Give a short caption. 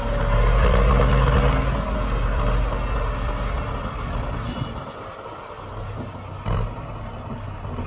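Heavy diesel engines of construction machinery running under load, revving up and dropping back several times.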